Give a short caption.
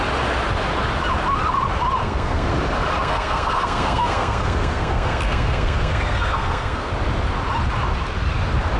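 Small surf waves washing up the beach with wind buffeting the microphone, a steady low rumble.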